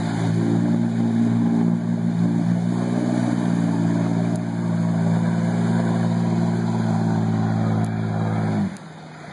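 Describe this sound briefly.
Jeep Wrangler engine held at steady high revs while the Jeep wades and spins its wheels through deep river water.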